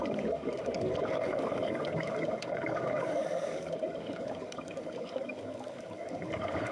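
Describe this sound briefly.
Underwater sound heard through a camera housing.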